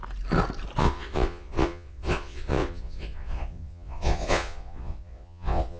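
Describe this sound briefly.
Ice blocks coated in matcha powder being bitten and chewed close up.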